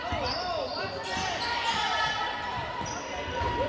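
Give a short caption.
Basketball being dribbled on a hardwood gym floor during live play, with indistinct voices calling out in the echoing gym.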